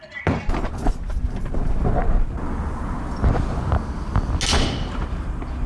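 A sharp knock about half a second in, then wind rumbling on the microphone, with knocks and a brief scraping clatter as a large metal-framed wooden gate is opened.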